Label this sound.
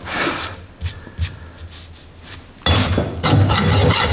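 hand file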